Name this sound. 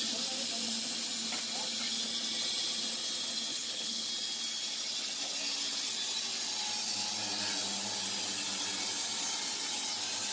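band sawmill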